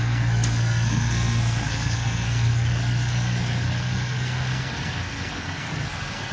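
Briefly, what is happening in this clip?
A car driving, heard from inside the cabin: a steady low engine hum over road noise.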